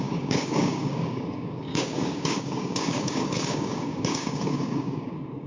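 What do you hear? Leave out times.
Volley of shotgun blasts from several duck hunters shooting at birds overhead.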